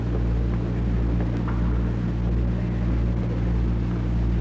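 Steady low hum with several evenly spaced pitches and a faint hiss over it, unchanging throughout: the background noise of an old 1960s live recording between announcements.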